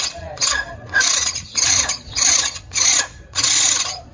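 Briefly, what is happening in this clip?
Electric hand drill boring into the seized swingarm pivot shaft of a Kawasaki KLX.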